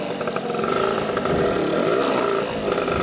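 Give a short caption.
Lambretta scooter's two-stroke single-cylinder engine being ridden at low speed, its pitch rising and falling over and over as the throttle is opened and closed.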